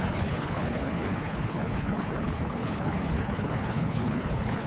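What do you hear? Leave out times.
Steady outdoor background rumble with a few short, high bird chirps now and then.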